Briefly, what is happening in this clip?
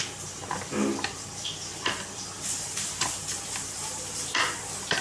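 Green beans being trimmed by hand and cut on a cutting board.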